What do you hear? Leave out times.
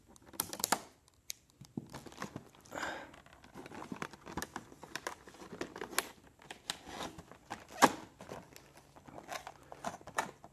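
Clear plastic packaging crinkling and rustling as a boxed solar panel is handled and unpacked, with scattered clicks and taps from the cardboard box.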